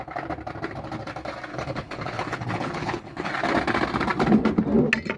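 Skateboard wheels rolling over brick paving: a continuous rattling rumble that grows louder as the board approaches, with a few sharp knocks near the end.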